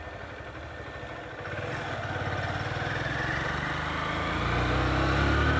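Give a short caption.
Car engine and tyre noise heard from inside the moving car.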